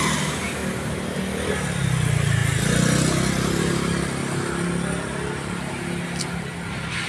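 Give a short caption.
City street traffic: cars and a van driving past with engine and tyre noise.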